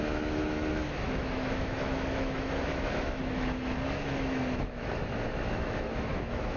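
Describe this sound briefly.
Yamaha R15 V3's single-cylinder engine pulling steadily at cruising speed, heard from the rider's seat under wind rush.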